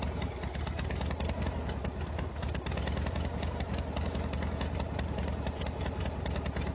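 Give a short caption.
Motorcycle engine running at low speed.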